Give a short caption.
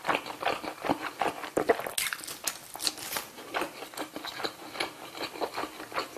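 Close-miked chewing of a mouthful of grilled saury with rice: a dense run of wet mouth clicks and smacks that goes on with brief pauses.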